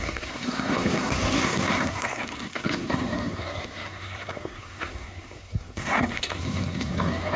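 Mountain bike rolling down a rock ridge, its tyres crunching and scraping over rock and loose grit, fading as it moves away. There is a sharp knock about six seconds in.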